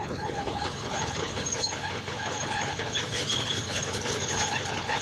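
Heavy earthmoving machinery running, with repeated short metallic squeals and clanks over a steady engine noise.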